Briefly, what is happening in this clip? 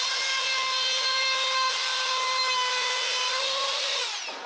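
Compact trim router routing the edges of small wooden pieces in three runs: a high motor whine that wavers in pitch as the bit cuts.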